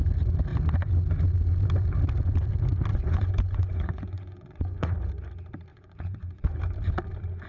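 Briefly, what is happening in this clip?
Low rumble of wind and rolling noise on a cyclocross bike's handlebar-mounted camera as the bike rides over a dirt course, with scattered clicks and rattles from the rough ground.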